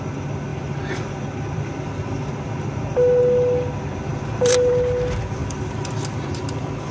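Cabin noise of a Boeing 737-800 taxiing, a steady hum and rumble from its engines at idle. About three seconds in come two short, clear tones about a second and a half apart, with a click just before the second.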